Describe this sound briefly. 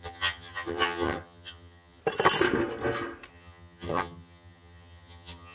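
A steady high insect drone with short chirps.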